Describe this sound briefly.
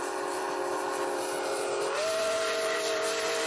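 Locomotive multi-chime air horn.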